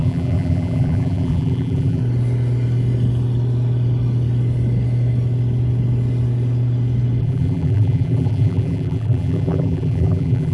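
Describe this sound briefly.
An engine idling with a steady, low, unchanging hum.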